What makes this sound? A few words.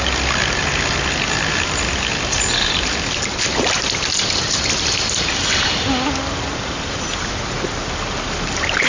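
wading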